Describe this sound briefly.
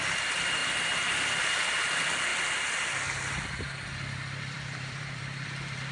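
Torqeedo 1003S electric outboard running under way, with a faint high whine over the rush of its wake.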